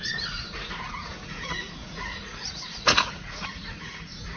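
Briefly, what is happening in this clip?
Small birds chirping in short, scattered calls.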